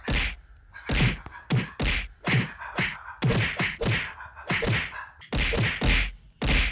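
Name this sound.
punch hits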